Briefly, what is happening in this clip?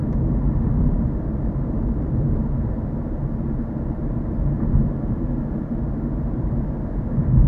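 Steady low road noise heard from inside a moving car.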